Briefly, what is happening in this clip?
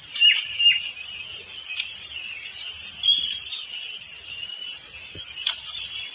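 Steady high-pitched insect chorus, with scattered short clicks and knocks over it.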